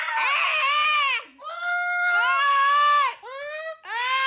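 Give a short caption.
Moluccan cockatoo screaming over and over.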